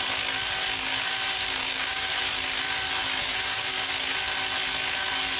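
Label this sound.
electric ratchet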